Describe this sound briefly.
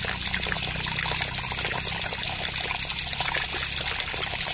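Water trickling and pouring steadily, as in a bath being given to a small caged parrot.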